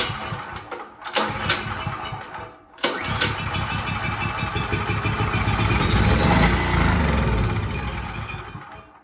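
Champion dual-fuel generator's engine cranking and firing on starting fluid sprayed into the carburetor: two short bursts, then it catches about two and a half seconds in. It runs for around six seconds, getting louder and then fading until it dies. Running only on starting fluid is the sign of a carburetor fault.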